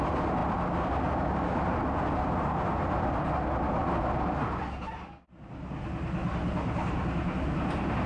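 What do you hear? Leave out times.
Bengawan passenger train running at speed, heard from inside a coach: a steady, loud rumble of wheels on rail and carriage noise.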